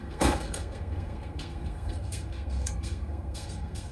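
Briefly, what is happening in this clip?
Kitchen cabinets being handled.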